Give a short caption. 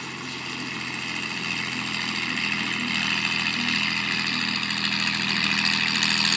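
John Deere 4020 tractor engine running steadily while it pulls an HX15 batwing rotary mower through pasture grass, with a steady high hiss over the engine drone.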